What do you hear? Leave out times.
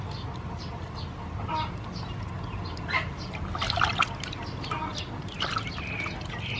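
Hands rubbing and squeezing raw octopus in a metal basin of salted water to scrub it clean.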